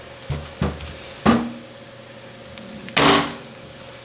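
Soap loaf being cut on a wooden-and-plastic single-bar wire soap cutter: three soft knocks in the first second and a half as the loaf is handled on the plastic tray, then a sharp knock with a short ring about three seconds in, the loudest sound, as a bar is cut off.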